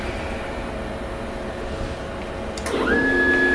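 CNC mill driven by an Acorn stepper controller, paused: a steady mechanical hum and hiss. About two and a half seconds in, a steady high whine sets in from the stepper motors as the program resumes and the axes move again.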